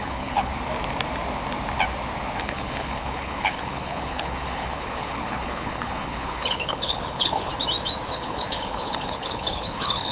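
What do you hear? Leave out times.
Lakeside outdoor sound with scattered soft clicks.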